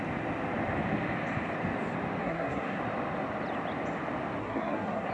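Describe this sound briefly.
Cessna Citation CJ3 business jet's twin turbofan engines heard from a distance as a steady rush as the jet lands and rolls out on the runway.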